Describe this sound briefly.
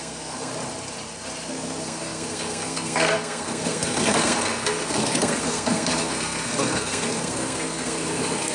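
Cumberland plastic granulator's 7.5 hp three-phase motor running while the cutter grinds plastic pieces into regrind: a steady machine hum under constant irregular rattling and crackling.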